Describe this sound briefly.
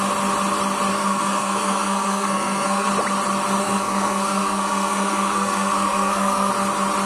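Electric ducted fan driven by a brushless motor, spinning up and running at high speed: a loud whine over a rush of air.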